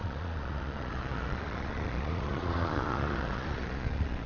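Passing road traffic: a vehicle's noise swells to a peak about three seconds in and fades, over a steady low hum.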